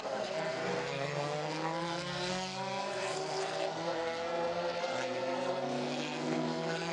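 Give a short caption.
Several endurance sports racing cars passing through a corner one after another. Their engine notes overlap and repeatedly fall and rise in pitch as they slow for the bend and accelerate away, a continuous loud racket of engines.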